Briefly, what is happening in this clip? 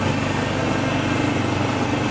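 Small engine of a MARKO walk-behind tiller running steadily under load, driving a belt-driven snow blower attachment that clears and throws snow.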